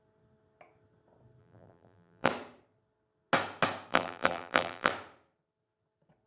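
Hammer striking a bench chisel to chop out the waste of a dovetail socket. One blow lands, then after about a second six quick blows follow, about three a second, each sharp with a short ringing decay.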